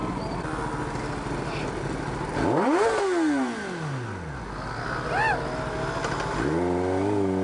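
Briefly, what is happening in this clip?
Kawasaki ZX10R's inline-four engine running as the bike is ridden, its pitch shifting in steps.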